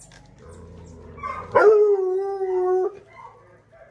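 American foxhound howling: one long held note, a little over a second, starting just under two seconds in after a quieter lead-in.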